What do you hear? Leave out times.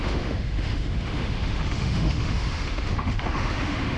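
Wind buffeting an action camera's microphone while a mountain bike rolls fast over a dirt trail, its tyres and suspension making a steady rushing rumble.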